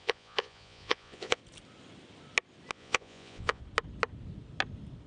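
Knife cutting dragon fruit on a wooden board: a quick, irregular run of sharp knocks as the blade strikes the board.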